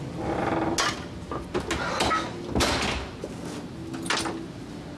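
A few sharp knocks and clicks, the loudest about two and a half seconds in, from a wooden hallway door and its latch being handled.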